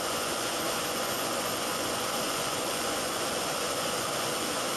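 Steady background hiss of room tone, unchanging and with no other sound.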